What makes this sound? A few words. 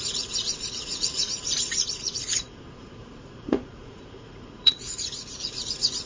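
sharpening stone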